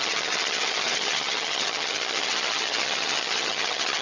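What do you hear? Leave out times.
A full-auto 5.56 mm M249 SAW firing one continuous long burst through a Silencerco SWR suppressor, the shots coming so fast that they blur into a dense, unbroken rattle. The suppressor is glowing red-hot under the sustained fire of a torture test. The loudness and tone shift abruptly a few times along the way.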